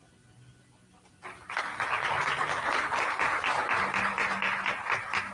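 Audience applauding in an auditorium: it starts abruptly about one and a half seconds in after near quiet, with a few louder single claps standing out near the end.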